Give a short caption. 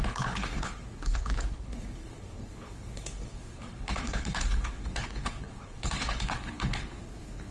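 Typing on a computer keyboard, in several bursts of quick keystrokes with short pauses between them, as text is entered into form fields.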